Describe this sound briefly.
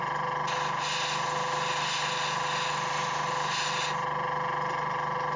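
Airbrush spraying paint in short hissing bursts with pauses.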